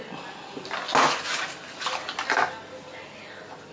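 A sharp clack of a hard object knocked or set down on a table about a second in, followed by short scraping and rustling handling noises.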